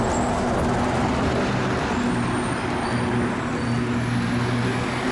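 Articulated city bus passing close by, its engine and tyres loudest just after the start, followed by a car passing, over steady street traffic.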